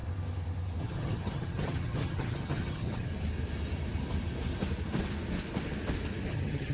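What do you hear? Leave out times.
Passenger coaches of a long train rolling slowly past, with the steady rumble and clatter of wheels on the track.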